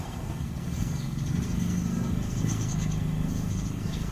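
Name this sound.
rooster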